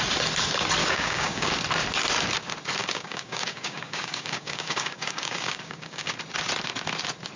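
Clear plastic zip-top freezer bag crinkling and rustling in the hands as raw sausages are packed into it. The crackle is irregular and quiet, busier in the first couple of seconds and then sparser.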